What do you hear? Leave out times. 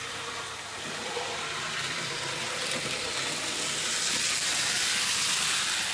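Model 4-6-2 Pacific locomotive and three coaches running along model railway track, the wheels and motor making a steady hissing rumble with a faint high whine.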